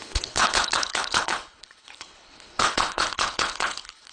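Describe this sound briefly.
Shocker paintball marker firing: one single shot.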